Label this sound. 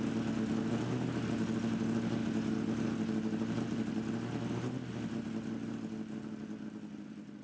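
car engine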